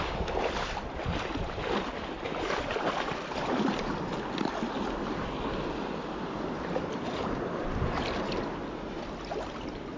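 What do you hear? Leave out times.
Small surf waves breaking and washing through shallow water, with wind buffeting the microphone in irregular gusts.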